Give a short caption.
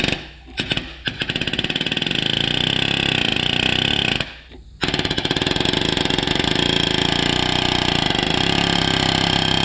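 Pneumatic palm nailer hammering rapidly against a rust-seized tractor PTO shaft.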